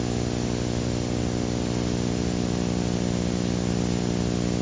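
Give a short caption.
Steady electrical hum with a constant hiss, unchanging throughout: the noise floor of a silent home-movie film transfer, with no sound from the scene itself.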